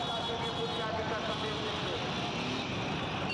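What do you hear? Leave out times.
Loud, steady street din of a dense festival crowd and slow traffic: many overlapping voices mixed with the running of motor vehicles, with no single sound standing out.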